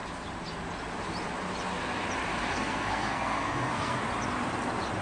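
Steady outdoor street noise that swells gently and eases off, like traffic passing, with faint short high chirps scattered through it.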